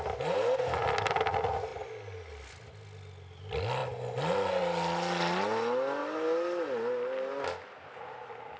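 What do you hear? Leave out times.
Porsche Macan Turbo's 3.6-litre twin-turbo V6 through a valved cat-back exhaust with the valves open.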